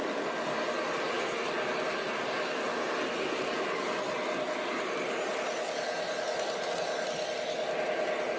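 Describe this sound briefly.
O scale model train running along the track close to the microphone: a steady mechanical hum with a constant whine over it.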